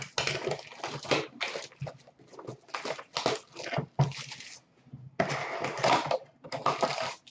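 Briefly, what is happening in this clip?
A box of trading cards and its foil packs being torn open by hand: a run of irregular ripping, tearing and crinkling noises of cardboard and wrapper, in short bursts with brief pauses.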